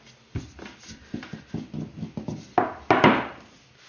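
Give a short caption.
Hands rubbing and turning a sheet of fresh pasta dough on a wooden pasta board, with a run of light taps and rubbing strokes. A long wooden rolling pin is knocked down onto the board and dough.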